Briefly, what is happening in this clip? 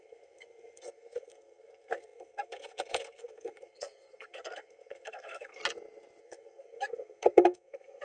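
Eating at close range: hands and a spoon working rice and fish on a banana leaf, making scattered small clicks, taps and rustles.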